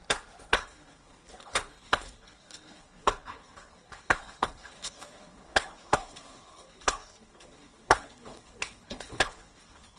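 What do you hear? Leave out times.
Round wooden mallet striking a wood-carving gouge, the gouge cutting chips from a block of wood while roughing out a carving.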